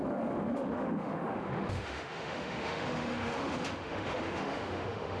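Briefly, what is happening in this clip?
Jet noise from a McDonnell Douglas F-4 Phantom II's twin J79 turbojets as it flies past overhead.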